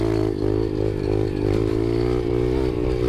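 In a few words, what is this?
dirt bike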